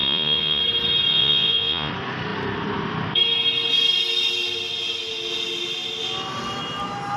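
A vehicle horn sounding two long blasts, the first about two seconds and the second about three, in a steady two-note tone over street noise, with a fainter wavering tone near the end.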